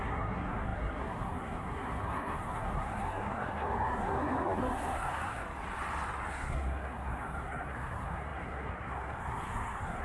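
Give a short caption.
City road traffic: cars and other vehicles driving past on a multi-lane road, their tyre and engine noise rising and falling as each one passes, over a steady low rumble.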